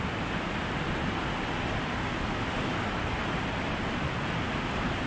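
Muddy floodwater rushing down a concrete stream channel after heavy rain, a steady, even roar of water.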